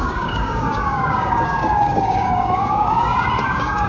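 Several sirens wailing at once, their pitches sliding slowly up and down and crossing over each other.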